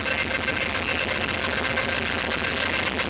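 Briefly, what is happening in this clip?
Norfolk Southern GE AC44C6M diesel-electric locomotive and its trailing units running past at close range, a steady engine sound mixed with wind noise on the microphone.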